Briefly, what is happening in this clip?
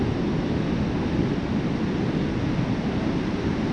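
Ocean surf breaking and washing in, a steady rush of waves, with wind rumbling on the microphone.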